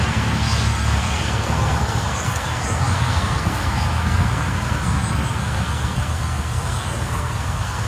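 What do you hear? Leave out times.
Outdoor background noise.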